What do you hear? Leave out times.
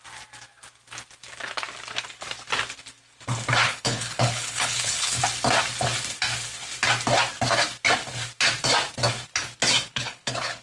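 Metal spoon scraping and clattering against an aluminium wok as onions, garlic and spices are stirred while frying, with sizzling.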